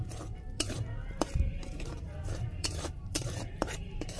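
Steel spoon stirring a frying onion, ginger-garlic and chili-powder masala in an aluminium kadai, scraping the pan with about five sharp clinks of metal on metal.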